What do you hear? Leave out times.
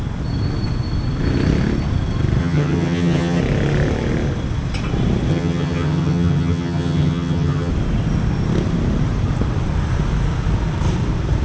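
Street traffic noise: a steady low rumble of cars and motorcycles on a busy road.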